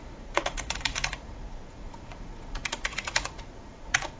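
Computer keyboard typing: quick bursts of keystrokes with short pauses between them.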